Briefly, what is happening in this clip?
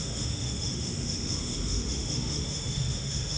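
Night insect chorus: crickets chirring in a steady, rapid, even high-pitched pulse.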